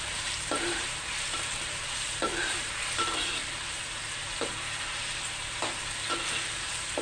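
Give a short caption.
Ground spice paste sizzling as it fries in oil in a metal wok.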